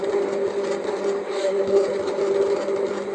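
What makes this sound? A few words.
immersion blender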